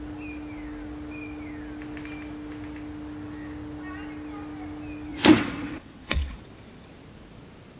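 A Barnett Predator crossbow fires with one sharp crack. Just under a second later an arrow strikes the target with a short, sharp hit and a dull thud. A steady low hum and faint chirps sit under the crossbow's crack.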